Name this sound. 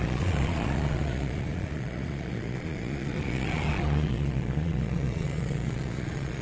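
engine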